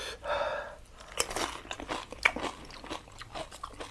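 Close-up mouth sounds of a person eating pani puri: crisp fried puri shells filled with spiced water crunching and being chewed wetly, with many short sharp crackles from about a second in.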